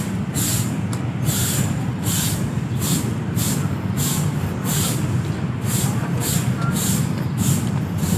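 Footsteps scuffing on a paved path at a walking pace, about two steps a second, over a steady low rumble.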